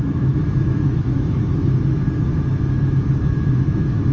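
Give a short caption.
Steady cabin noise inside a Boeing 757-200: a constant drone of engines and airflow with a strong low hum, unchanging throughout.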